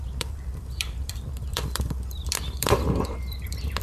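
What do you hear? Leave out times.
Firewood burning in a small metal fire grill, crackling with irregular sharp pops and snaps.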